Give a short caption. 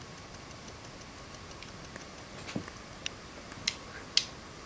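West Highland White Terriers, an adult and puppies, scuffling at play on carpet.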